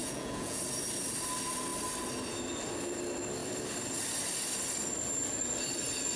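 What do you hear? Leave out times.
Boxcars of a mixed manifest freight train rolling past.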